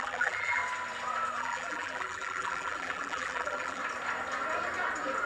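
High-pitched children's voices on a stage, over the steady hiss of an old videotape recording.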